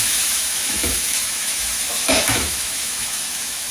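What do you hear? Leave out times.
Chicken pieces sizzling in a thick onion, tomato and spice curry sauce in a pan while a utensil stirs and scrapes them, knocking against the pan many times.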